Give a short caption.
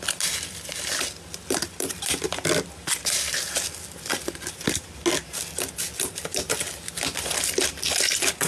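Hands pressing and squishing a glossy slime, giving scattered sharp pops and clicks.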